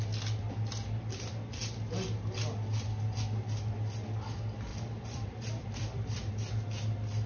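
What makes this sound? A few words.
fish scaling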